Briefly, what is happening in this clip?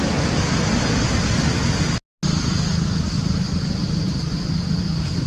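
Steady background hum and hiss.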